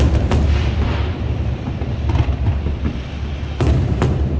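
Aerial fireworks shells bursting in a display: several sharp bangs, two close together just after the start and two more near the end, over a continuous low rumble of booming explosions.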